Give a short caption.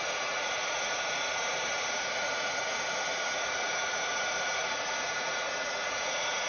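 Embossing heat tool running steadily, a blower's rush with a steady high whine, as it melts clear embossing powder on a stamped card.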